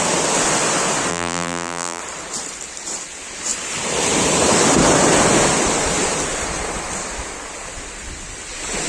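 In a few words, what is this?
waves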